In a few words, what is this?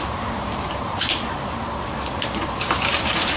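carbonator bottle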